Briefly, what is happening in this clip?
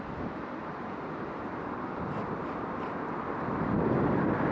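Road traffic passing.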